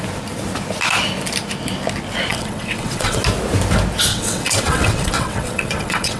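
Small clicks and light knocks from handling a plug-in power adapter and its plug, with a sharper click about a second in and a few dull thumps around the four-second mark.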